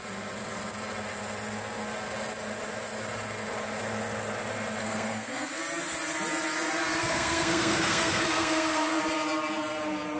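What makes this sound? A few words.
snowmobile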